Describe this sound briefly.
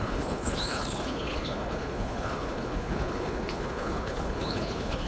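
Birds calling over steady outdoor background noise: a row of faint short chirps and two higher, falling calls.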